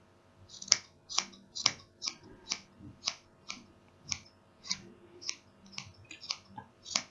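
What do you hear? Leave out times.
Small scissors snipping through the yarn of a pom-pom as it is trimmed to shape.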